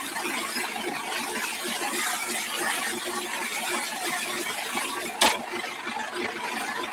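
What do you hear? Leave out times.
Water from a garden hose spraying steadily against a tractor's tyre and bodywork.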